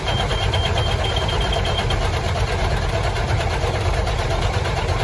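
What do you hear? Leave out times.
Cat 3406E diesel being cranked over on its starter without firing, a steady even cranking that stops suddenly: a relative compression test, in which the starter's current draw rises at each cylinder's compression. The scope reads cylinders 1, 5, 3 and 6 a little low and shows current drops that the mechanic takes for a bad starter commutator.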